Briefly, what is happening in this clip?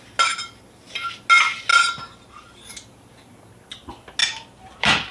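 Metal spoon clinking and scraping against a stainless steel rice bowl as the last rice is scooped out: a string of separate sharp clinks with short ringing.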